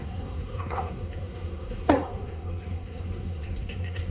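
Glass and small liquor bottle handled, with one short knock about two seconds in and a few fainter small sounds, over a steady low hum.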